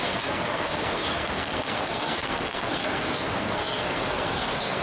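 Chihuahua puppy playing with a toy: faint, short high squeaks come every second or so, mixed with a few light clicks.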